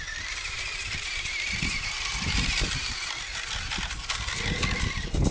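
Radio-controlled trail truck driving over rough grass, its motor giving a steady high whine that rises in pitch about half a second in and cuts off shortly before the end, over low, gusty rumbling.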